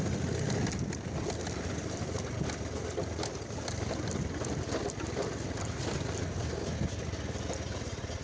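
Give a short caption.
Motorcycle engines running as the bikes ride over a rough, stony dirt track, with scattered knocks and rattles as the bike jolts over the stones.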